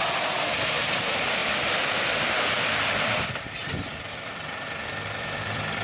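Scania truck braking to a stop on a wet road under its automatic emergency braking system: a loud hissing rush that drops off suddenly about three seconds in as the truck halts, leaving the diesel engine idling with a low hum.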